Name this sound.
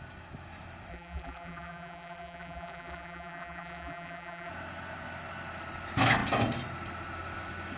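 tractor engine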